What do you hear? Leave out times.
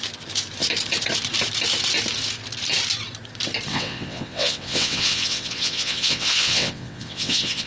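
Crinkled aluminium foil rustling under handling.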